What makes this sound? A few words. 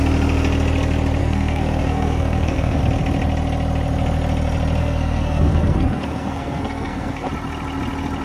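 tractor engine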